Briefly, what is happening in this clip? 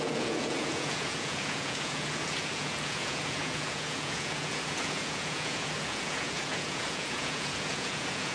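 Steady rain falling on tree foliage, an even hiss.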